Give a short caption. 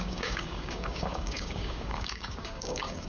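Close-up eating sounds: chewing and biting with irregular crisp clicks, crunches and mouth smacks, including bites of raw cucumber.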